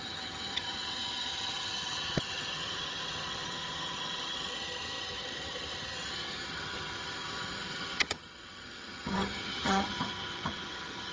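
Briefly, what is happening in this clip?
Vintage 386 PC running, with the steady hum of its fans and the spinning Kalok KL-320 MFM hard drive, broken by several short bursts of clicking and buzzing.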